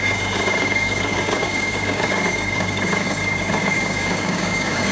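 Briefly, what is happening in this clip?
Bench drill press running with a steady high whine over a low motor hum, its countersink bit cutting a deep countersink into hardwood Tasmanian oak.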